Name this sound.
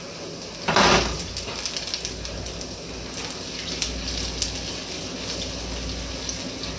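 deep frying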